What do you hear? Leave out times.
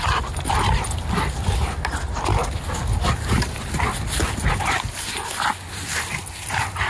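Two golden retrievers play-fighting: growls and snarls amid quick scuffling on wood chips.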